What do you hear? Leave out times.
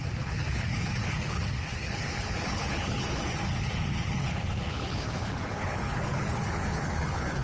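Jet engines of a Boeing 737 airliner landing.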